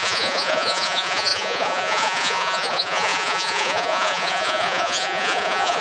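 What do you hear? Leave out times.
A basketball being dribbled on a hardwood arena court under a steady murmur of crowd voices.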